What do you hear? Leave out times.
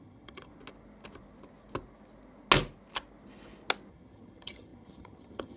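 Keycaps on an AJAZZ 308i keyboard snapped onto their switches one by one with sharp single clicks.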